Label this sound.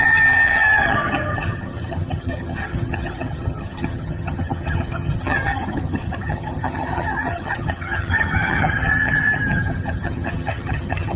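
chicken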